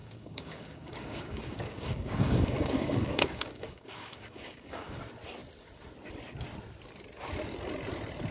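Mountain bike riding over a bumpy dirt track, heard from the handlebar: tyres rolling on dirt, the bike rattling with scattered clicks and knocks, and wind buffeting the microphone. It is heaviest as a low rumble about two to three seconds in.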